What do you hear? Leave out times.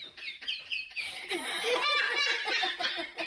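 A man laughing hard.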